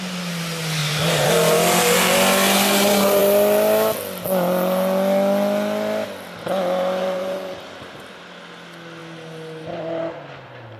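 Historic rally car engine at full throttle, its revs climbing and breaking twice for upshifts, about four and six seconds in, then fading as the car moves away.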